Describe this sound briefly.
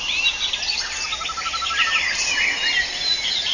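Forest bird chorus: many birds chirping and calling at once, short quick notes overlapping continuously.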